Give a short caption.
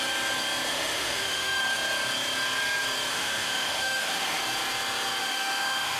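Variable-speed rotary polisher spinning a 40-ply loose cotton buff loaded with green compound, set to about 2200 RPM and worked along an aluminum driveshaft. It gives a steady, high-pitched motor whine over the rushing of the buff against the metal.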